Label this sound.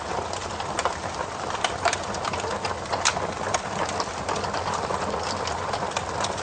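fire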